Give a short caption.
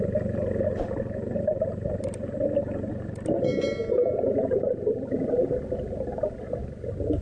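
Muffled, rumbling underwater noise from a camera submerged in the sea: water surging and knocking against the housing in irregular swells.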